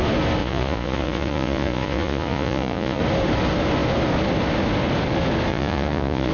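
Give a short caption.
Dirt late model race car's V8 engine running hard at racing speed, heard from inside the cockpit. It is a steady, loud drone whose pitch wavers slightly as the car goes around the track.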